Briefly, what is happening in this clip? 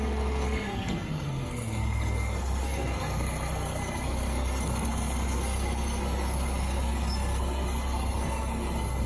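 Mack rear-loader garbage truck's diesel engine running at steady raised revs.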